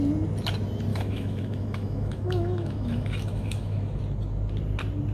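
Hard plastic parts of a Transformers Cyberverse Shockwave action figure clicking and snapping as they are moved, with many sharp irregular clicks over a steady low hum.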